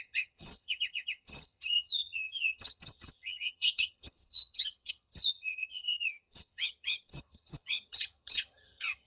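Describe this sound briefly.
Male tledekan gunung (sulingan gunung) flycatcher singing loudly and continuously: rapid, varied clear whistles, chirps and pitch glides, mixed with sharp clicks.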